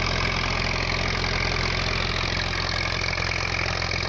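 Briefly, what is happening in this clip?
DarshTrek DT5019 tractor's diesel engine running steadily with a constant drone while driving a PTO generator.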